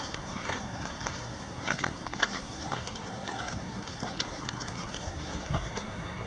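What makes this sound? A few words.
footsteps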